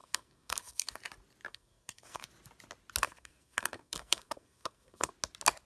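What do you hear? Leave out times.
Plastic makeup compacts and palettes being handled and set down: irregular sharp clicks and taps, with some rustling.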